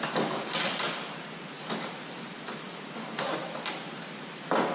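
Fibreglass trunk spoiler knocking and scraping against a car's tailgate as it is held up and shifted into position: a few light knocks and clicks at irregular intervals, the loudest near the end.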